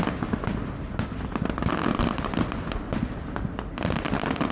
Fireworks: July 4th 2012, Eleanor Tinsley Park, Houston Texas - Fireworks: July 4th 2012 @ Eleanor Tinsley
Excerpt from Houston's Fourth of July spectacle. Recorded from a very sparsely populated vantage point. Bombs bursting in air, etc. Pretty much just us hooting and hollering, helicopters, distant soundsystem blaring top 40 tunez.
Church Audio CA-14 omnis mounted to glasses > Tascam DR100 MK-2
TX, USA, 4 July 2012